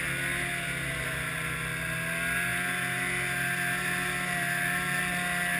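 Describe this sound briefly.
Snowmobile engine running under way.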